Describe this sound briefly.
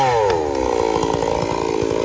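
Small chainsaw at full throttle in the felling cut.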